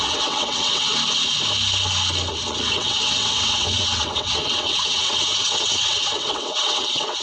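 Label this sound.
water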